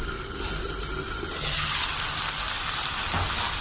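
Chopped onions, tomatoes and green chillies sizzling in oil in a covered kadai: a steady frying hiss as the vegetables cook down.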